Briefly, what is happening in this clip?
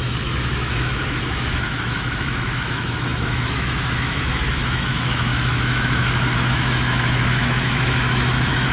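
Four-wheel-drive vehicle's engine running steadily, with a few faint ticks and knocks over it.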